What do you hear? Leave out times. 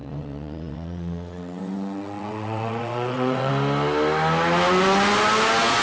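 Turbocharged Mitsubishi 4G15 MIVEC 1.5-litre four-cylinder on a full-throttle pull through a 3-inch downpipe.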